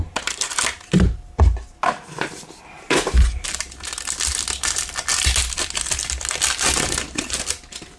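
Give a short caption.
A 2021-22 Panini Court Kings basketball card pack wrapper being torn open and crinkled, in two stretches of rasping.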